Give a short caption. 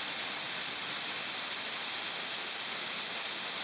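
Loud, steady rush of water falling and splashing down a cave shaft, unbroken throughout. A faint high steady tone sits over it.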